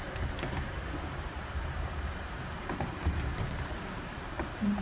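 Computer keyboard keystrokes: a few separate clicks, then a quick run of several keys about three seconds in.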